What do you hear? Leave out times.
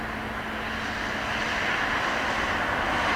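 Class 460 electric multiple unit (Siemens Desiro ML) approaching on the rails.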